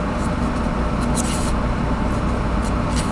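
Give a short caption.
Pages of a small paperback book being flipped and leafed through by hand: a string of soft, irregular paper rustles and flicks over a low steady hum.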